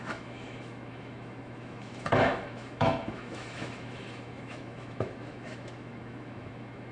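Cardboard shipping box being handled and knocked against a wooden side table while it is cut open with a knife: two sharp knocks a little under a second apart about two seconds in, the second with a short ring, then a few light taps.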